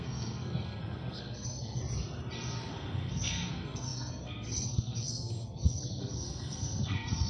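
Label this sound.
bell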